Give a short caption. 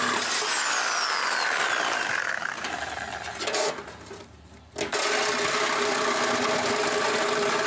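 Electric power tool running steadily.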